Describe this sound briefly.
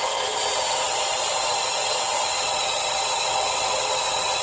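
Power saw cutting through the aluminum bellhousing of a Mazda Miata transmission, notching it to clear a starter bracket.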